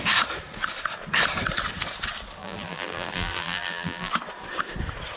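Footsteps and brush swishing against clothing as a person walks quickly through dense scrub and tall grass, with uneven low thumps of steps and a few short sharp ticks.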